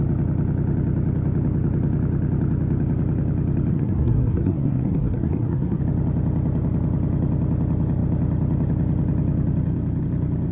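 Ford Mustang GT 2024's 5.0-litre Coyote V8 idling steadily through its exhaust, warming up just after a remote start; it goes slightly softer about nine and a half seconds in.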